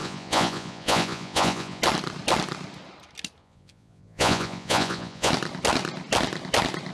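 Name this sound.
gunshot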